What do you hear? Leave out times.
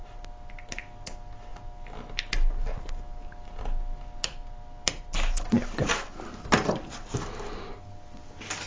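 Scattered small clicks and metal clinks of a stainless steel watch bracelet being worked off a watch case by hand at the lugs, the links rattling.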